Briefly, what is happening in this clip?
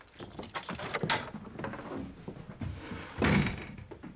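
A run of rattling and clicking knocks.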